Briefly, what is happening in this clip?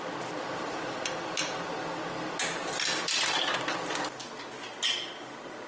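Metal kitchen tongs clinking and knocking against glass jars and a stainless steel pot as sterilized jars are lifted out of hot water: a handful of sharp clinks.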